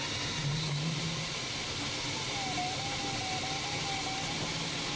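Airflow rushing over a glider's canopy in the cockpit, with the audio variometer sounding a single smooth tone that wavers up and down in pitch as the glider climbs and sinks in turbulence; the tone comes in about halfway through.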